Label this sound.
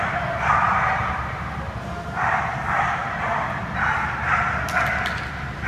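dog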